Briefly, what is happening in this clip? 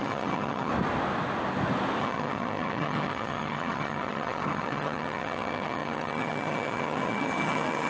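A Z 20500 double-deck electric multiple unit approaching and passing, its wheels rumbling on the rails and growing steadily louder. A few high whining tones wander over the rumble.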